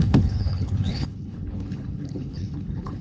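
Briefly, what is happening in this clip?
Sit-on-top kayak afloat: a steady low rumble of water and wind against the hull, with sharp knocks and clicks of gear on the plastic hull.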